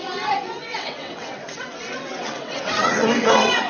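Audience chatter: several people talking at once, growing louder near the end.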